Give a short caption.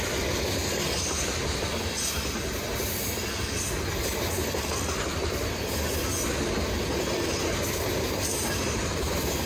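Freight train of grain cars rolling past at track side: a steady rumble of steel wheels on rail, with scattered clacks and short squeals from the wheels.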